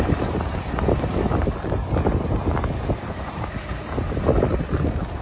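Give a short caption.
Wind buffeting a phone's microphone: a loud, gusty rumble that rises and falls irregularly.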